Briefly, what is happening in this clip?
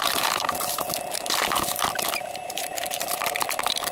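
Packaging being opened and handled.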